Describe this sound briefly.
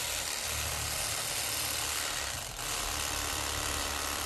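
Electric fillet knife running steadily, its motor driving the serrated blades back and forth as they cut through a catfish.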